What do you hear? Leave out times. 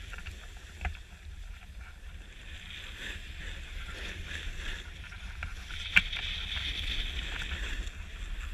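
Skis carving and scraping over groomed snow at speed, a hiss that swells and fades with each turn, over a steady low rumble of wind on the camera's microphone. A couple of sharp knocks break in.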